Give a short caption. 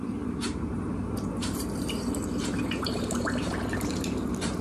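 Juice poured from a carton into a glass: a faint trickle and small drips over a low steady hum.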